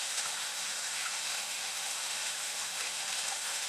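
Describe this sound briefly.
Steady, even rushing noise with a few faint clicks.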